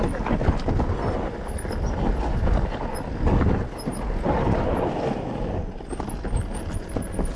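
Mountain bike descending a dry, rough trail: tyres crunching over dirt and stones, with the bike rattling and clattering over bumps and a low rumble throughout.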